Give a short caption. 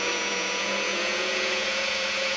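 Unimat SL1000 mini lathe running steadily with a whine while a 4 mm high-speed-steel end mill in the tailstock chuck is fed into the spinning brass part to bore a 4 mm hole.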